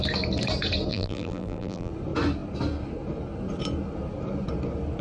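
A metal ladle clinking and scraping in a steel wok of hot oil, with a faint sizzle, until an abrupt break. Then a metal spoon clinks against a glass bowl while it stirs chili powder and cumin salt in oil, with one sharp clink about two and a half seconds in.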